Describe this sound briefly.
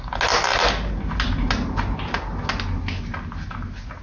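Hand tool working the bolts of a motorcycle engine side cover.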